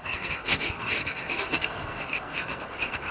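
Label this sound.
camera handling noise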